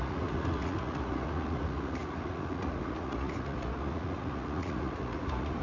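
Steady low rumbling background noise with faint scattered clicks.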